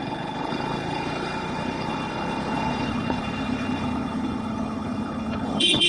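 Motorcycle running steadily at riding speed with engine and road noise, heard from the rider's helmet. Near the end a vehicle horn gives two short toots, the loudest sound here.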